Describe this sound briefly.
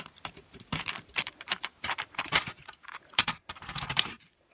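Small metal parts and hand tools clicking, tapping and rattling on a workbench while a small screw fastens a telescopic antenna to a circuit board. The clatter comes in two busy stretches.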